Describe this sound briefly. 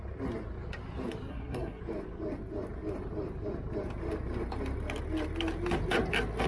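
Shaft-driven wood chipper running with a low, steady rumble and a regular chugging beat while branches fed into its hopper crack and snap.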